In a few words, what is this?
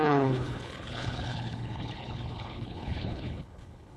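propeller airplane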